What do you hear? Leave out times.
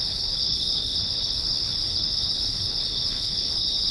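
Steady insect chorus in woodland: a continuous high-pitched drone that does not change.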